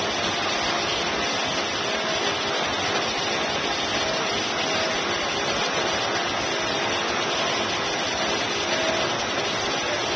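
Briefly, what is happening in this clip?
Steady rushing of water with a constant mechanical hum underneath, the sound of a pump circulating water through a stingray pool.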